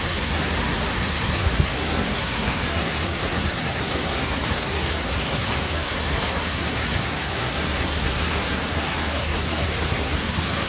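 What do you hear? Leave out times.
Tempesta Falls rushing steadily over its rock ledges, a constant even wash of falling water.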